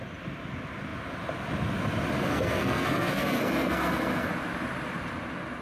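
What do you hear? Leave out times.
Fire engine passing on the road.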